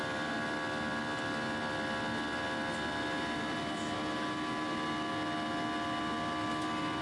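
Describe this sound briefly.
Cabin noise of a Boeing 737-800 climbing after takeoff, heard from a window seat by the wing: the CFM56-7B turbofans' steady drone, with several steady whining tones over a rushing noise.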